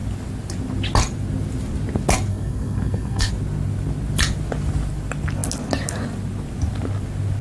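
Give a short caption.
Close-miked ASMR mouth sounds.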